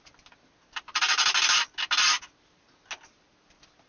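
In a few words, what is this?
hand tool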